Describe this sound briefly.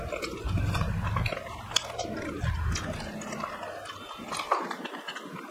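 Close-up eating sounds: chewing and wet lip smacks with many small clicks, from people eating curry and rice by hand.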